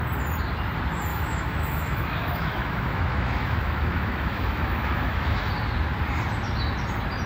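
Steady low outdoor rumble of background noise, with a few faint bird chirps scattered through it.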